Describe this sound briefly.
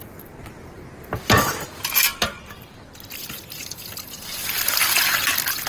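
Water poured from a metal kettle into a bowl holding a leg of lamb.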